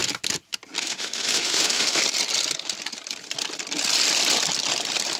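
Thin plastic bag rustling and crinkling loudly as a Yorkshire terrier roots around inside it, with a short break under half a second in.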